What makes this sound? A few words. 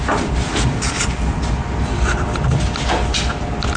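background hum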